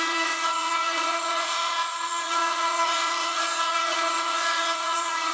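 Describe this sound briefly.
Homemade wood copy-milling machine running, its cutter motor giving a steady whine that does not change in pitch, with a continuous rasping of the rotary cutter shaving a wooden lure blank.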